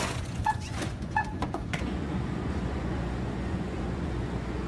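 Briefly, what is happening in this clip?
Plastic snack bag crinkling as it is handled.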